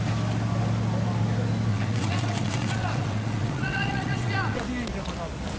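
Raised voices of men calling and shouting in the second half, over a steady low hum and noise. The hum stops about four and a half seconds in, and a single sharp click follows.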